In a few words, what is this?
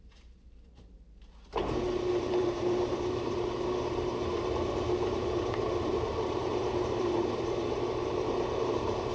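lathe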